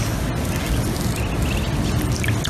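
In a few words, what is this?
water splash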